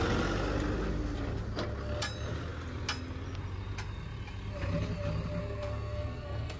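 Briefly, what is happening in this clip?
Kubota MU4501 tractor's diesel engine running close by, with light clicks and rattles.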